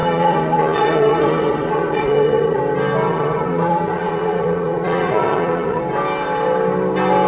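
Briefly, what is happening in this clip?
Several swinging church bells from a five-bell ring cast or recast by the Pruneri foundry of Grosio in 1901 (D, E, F sharp, G and A) pealing together. Their overlapping strikes follow each other without a break and leave a dense ringing hum.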